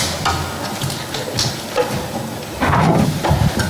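A few scattered single handclaps as the audience's applause dies away, four sharp claps spread over the first two seconds, then a faint rustle about three seconds in.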